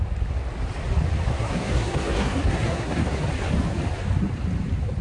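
Sea waves washing in, one wave's hiss swelling and fading in the middle, over a steady low rumble of wind on the microphone.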